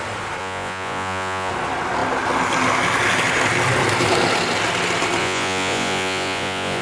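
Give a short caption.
Model railway locomotive running on its track.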